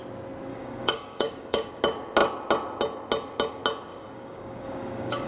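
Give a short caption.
Small hammer tapping 6 mm dowel pins down through a metal tool plate into a rotary indexing table, driving them flush.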